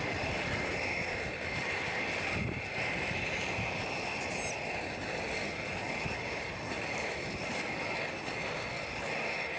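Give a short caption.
Inline skate wheels rolling steadily over smooth asphalt, a continuous rumbling hiss.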